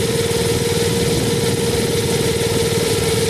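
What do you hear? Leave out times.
Mini bike's small engine running under way.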